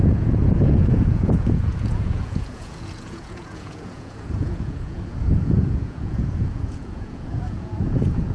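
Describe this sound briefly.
Wind buffeting the microphone in gusts.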